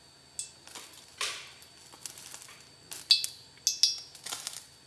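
Several scattered light clinks and knocks of metal kitchenware, some with a short metallic ring, the loudest a little past halfway, over a faint steady hum.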